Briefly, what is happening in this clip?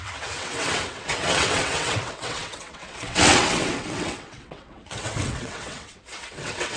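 Crumpled packing paper rustling and crinkling on and off as dishes are pulled out of a moving box and unwrapped.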